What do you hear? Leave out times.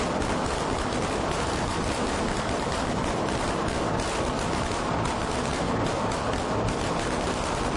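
A long string of firecrackers exploding on the ground, a dense, continuous rapid-fire crackle of bangs with no break.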